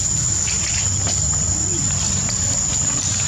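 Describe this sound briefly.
Steady high-pitched drone of insects, with scattered soft rustles and clicks over a low rumble.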